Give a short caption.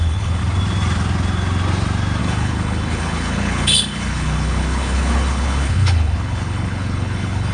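A CNG autorickshaw's single-cylinder engine running under way, heard from inside the passenger cabin as a steady low rumble.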